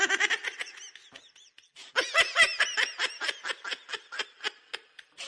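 A person laughing hard in quick repeated bursts, about five a second, with a short pause before a second, louder run. Near the end it cuts to a steady high tone over a low rumble.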